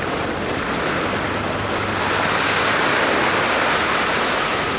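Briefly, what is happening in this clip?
Surf washing onto a sandy beach, a steady rush of water with wind on the microphone.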